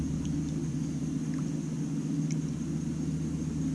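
Electric trolling motor running with a steady low hum, and a couple of faint ticks.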